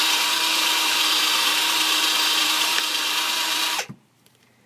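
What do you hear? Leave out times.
Cordless drill running steadily at one speed, its bit reaming out the blade slot of a wooden saya to widen it for a knife that fits too tightly.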